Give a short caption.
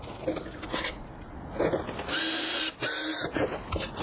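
Hammer tapping a punch against a metal channel to mark hole spots, a string of sharp knocks.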